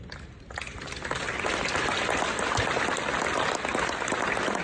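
Audience applauding: the clapping starts about a second in and swells quickly to a full, steady round of applause.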